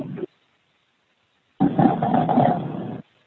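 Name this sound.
human voice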